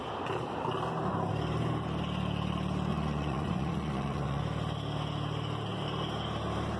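An engine running steadily, a low even drone that settles in about a second in.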